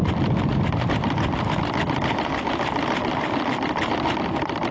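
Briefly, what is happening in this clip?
Wind buffeting the microphone of a camera on a weather-balloon payload in flight.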